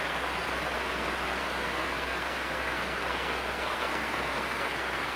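Electric fan running steadily on its third speed setting: an even rush of moving air with a low motor hum underneath.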